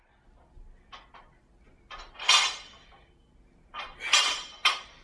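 Knocks and rattling from a barbell with kettlebells hung from its ends as it is lifted and lowered: a couple of short clacks about half a second in, two louder, longer rattling bursts around the middle and near the end, and one sharp clack just before the end.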